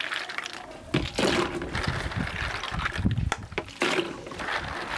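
Water sloshing and snail shells clicking against one another as a basin of river snails is washed by hand in a plastic tub.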